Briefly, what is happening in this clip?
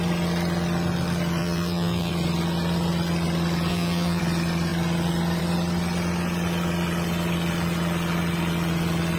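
Tractor diesel engines running at steady, unchanging revs, held under load in a tractor tug-of-war pull.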